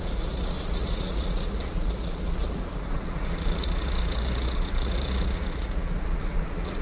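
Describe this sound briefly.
Inside the upper deck of a moving Volvo ALX400 double-decker bus: a steady diesel engine drone and road noise.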